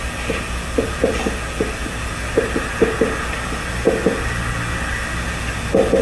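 Marker pen on a whiteboard as words are written: a run of short, uneven tapping and squeaking strokes, loudest and closest together near the end. A steady low room hum runs underneath.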